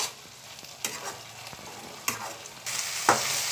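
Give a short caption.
Vegetables sizzling as they fry in a wok, stirred with a metal spatula that scrapes and taps against the pan.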